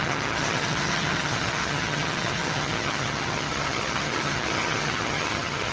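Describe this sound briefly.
Steady rain falling on a flooded grassy field, an even hiss throughout.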